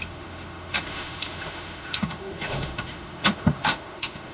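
Scattered light clicks and taps of small plastic parts and tiny screws being handled and fitted into a plastic toy kit housing by hand, with a quick cluster of sharper clicks about three and a half seconds in.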